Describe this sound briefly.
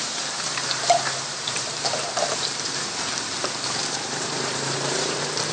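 Food deep-frying in a large pot of hot oil.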